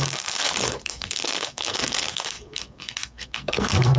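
Crinkling and rustling of a makeup brush's wrapper as it is handled and unwrapped. A dense patch of crackles in the first half thins to scattered clicks later on.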